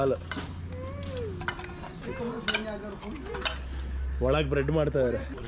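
Light clinks and scraping on a steel plate as bread is torn and dipped in sauce, amid bursts of people's voices and a low steady hum.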